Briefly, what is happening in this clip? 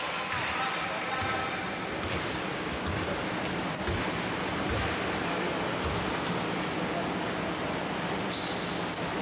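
Basketball game play on a wooden indoor court in a large hall: the ball bouncing repeatedly, with short high squeaks from players' sneakers on the floor. A commentator's voice comes in now and then.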